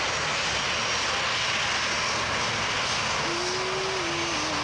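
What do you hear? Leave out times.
Jet engines of an Airbus A320 on the runway passing close by: a loud, steady rush of jet noise.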